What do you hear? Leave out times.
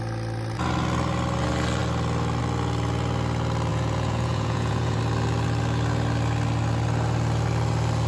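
Two tractor diesel engines, a John Deere 5050 D and a New Holland 3630, running hard at a steady high speed while pulling against each other in a tug-of-war.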